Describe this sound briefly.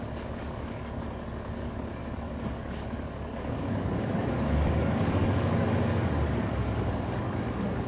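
Caterpillar C13 ACERT diesel engine of a 2009 NABI 40-SFW transit bus, heard from the rear seat inside the bus. It runs at a steady low hum with a few clicks and rattles.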